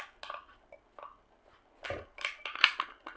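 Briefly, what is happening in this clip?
Metal spoon scooping milk powder out of a crinkly sachet and tipping it into a glass.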